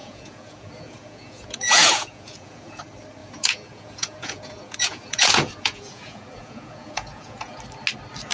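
A cordless drill with a socket on a seized bike seat-clamp bolt, run in a few short bursts that fail to turn it, with sharp clicks and knocks of the tool in between. The loudest burst comes about five and a half seconds in, and another starts at the very end.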